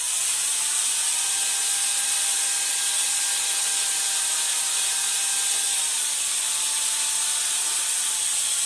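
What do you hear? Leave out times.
Jeweler's flex-shaft rotary tool whining as it polishes the shoulders of a ring to take out plier marks. Its motor pitch drops and climbs back several times as the speed is eased off and brought back up, over a steady hiss.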